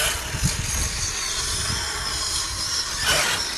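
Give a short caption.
Brushless electric RC buggies driving away up a sand dune, their motors giving a faint high whine that rises and falls.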